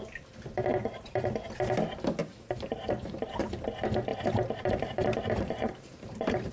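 A hand-pumped fish tank siphon worked in a run of short, quick strokes, about two to three a second, drawing no suction. The pump is fitted the wrong way round.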